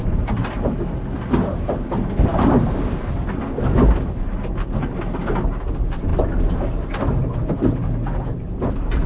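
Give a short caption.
Wind buffeting the microphone on a small aluminium boat, with choppy water splashing and scattered knocks as a crab pot is set over the side.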